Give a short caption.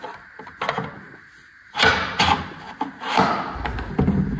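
Hard plastic clicks and knocks as a bug zapper's plastic collection tray is handled and slid into the lamp's base.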